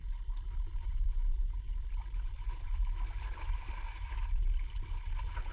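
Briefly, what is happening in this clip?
Sea water lapping and gurgling against shore rocks, with wind rumbling on the microphone.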